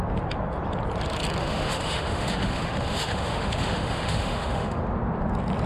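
Fishing reel being cranked to bring in a hooked fish, its gears making a run of small rapid ticks over a steady low rumble.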